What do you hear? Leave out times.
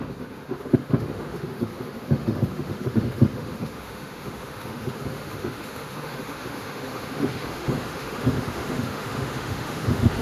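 Heavy monsoon rain falling in a steady hiss.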